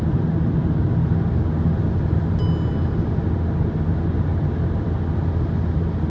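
Car cabin noise while driving at road speed: a steady low rumble of engine and tyres on a wet asphalt road.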